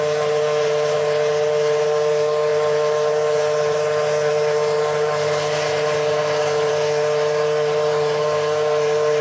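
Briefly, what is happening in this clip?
Caterham T127 Formula One car's Cosworth 2.4-litre V8 running loud at a steady high idle during its warm-up, its pitch holding level with no revving.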